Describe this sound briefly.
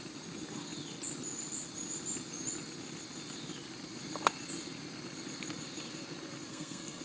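Outdoor ambience of insects buzzing steadily.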